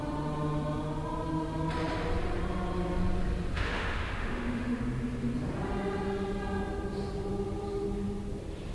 velbert neviges, mariendom. gläubigengesänge - velbert neviges, mariendom. glaeubigengesaenge
gesaenge glaeubiger in der marienkirche, mittags, frühjahr 07
project: social ambiences/ listen to the people - in & outdoor nearfield recordings